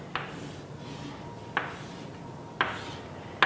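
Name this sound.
taps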